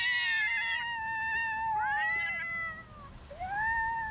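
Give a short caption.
Two cats, an orange tabby and a grey one, yowling at each other in an aggressive standoff.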